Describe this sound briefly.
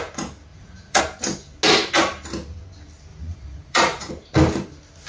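A paintbrush working on canvas and palette: a series of short, scratchy strokes at irregular intervals.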